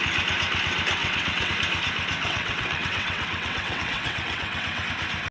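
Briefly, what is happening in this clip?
Single-cylinder engine of a two-wheel walking tractor running with a steady, rapid, even beat.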